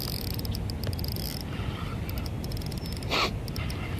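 Spinning reel being cranked while fighting a large fish, a fast run of faint fine clicks over a low rumble, with one short louder hiss, like a sharp breath, about three and a half seconds in.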